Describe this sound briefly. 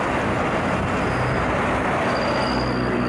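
Street traffic: cars and a pickup truck driving past on a city road, a steady wash of engine and tyre noise with a low engine hum swelling as a vehicle passes.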